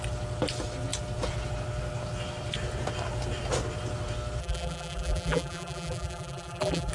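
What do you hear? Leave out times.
Mukbang eating sounds.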